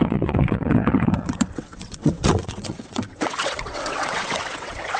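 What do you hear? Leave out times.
Rustling and knocks of gear being handled and footsteps on a mudflat.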